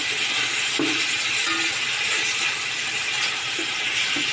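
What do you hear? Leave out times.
Pork pieces sizzling as they sauté in a metal pot, stirred with a metal spoon that knocks and scrapes against the pot at irregular moments.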